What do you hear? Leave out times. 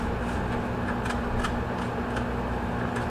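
Steady hum of a ventilation unit running in a small room, with a few held low tones. Faint, scattered ticks and scrapes come from handling the fish on a stainless-steel table.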